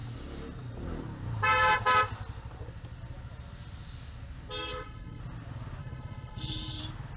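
Vehicle horns honking from road traffic: two short loud honks about two seconds in, a shorter one near the middle and a higher-pitched toot near the end, over a steady low rumble of traffic.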